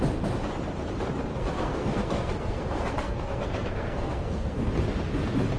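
Steady rumble and rattle of a fast-moving train heard from inside one of its cars, with light clanks throughout.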